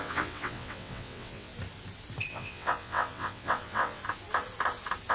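Celluloid-type table tennis ball bounced by hand on the table before a serve: faint, light clicks, a few just after the start, then a steady run of about four a second from about two and a half seconds in until near the end.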